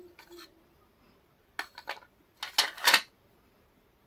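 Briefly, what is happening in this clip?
Brittle flaky chips being bitten and snapped between the teeth: a string of crisp, sharp crunches in short clusters.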